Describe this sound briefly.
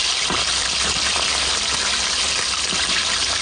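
Pieces of mullet frying in hot oil in a large aluminium pot.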